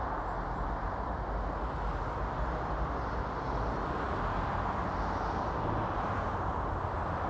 Grunewald, Berlin, Germany - Directly above the motorway traffic
On the footbridge above the motorway. Traffic is very busy. It is Sunday so all cars, no trucks.